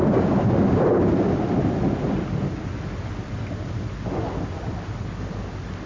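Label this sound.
rumble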